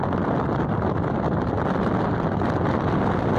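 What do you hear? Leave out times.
Steady rush of wind and road noise from a moving car, heard through its open side window.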